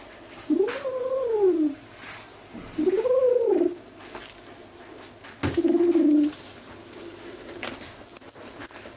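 American Curl kitten making owl-like hooting growls over its toy, a defensive warning against a threat. There are two drawn-out calls that rise and fall in pitch, then a sharp click about five seconds in and a shorter, flatter low call. A few light ticks come near the end.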